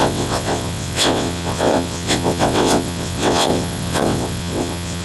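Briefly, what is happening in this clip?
Irregular light clicks and small metallic knocks, some in quick little clusters, from hand tools and fittings as the hood strut, wiring clips and hinge bolts of a Triumph Spitfire Mk3 are worked loose.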